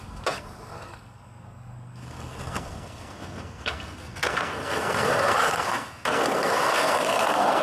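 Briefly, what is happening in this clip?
Skateboards rolling over pavement and concrete, with sharp clacks of boards popping and landing.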